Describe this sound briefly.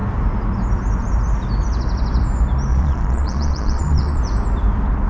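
Steady low city rumble.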